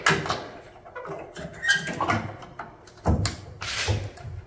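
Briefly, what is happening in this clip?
A 5x7 LED headlight and its metal retaining ring being pushed and worked into a Jeep Wrangler YJ's headlight opening by hand. It makes a run of irregular scrapes, clicks and light knocks.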